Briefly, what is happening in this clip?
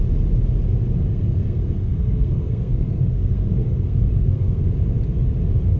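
Steady low rumble of a car driving along a city street, heard from inside the car: engine and tyre noise.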